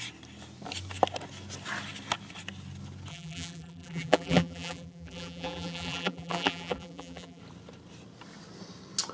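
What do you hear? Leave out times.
Handling noise from a camera being held and moved about: rubbing and brushing against the microphone with scattered knocks and clicks, a few sharp ones.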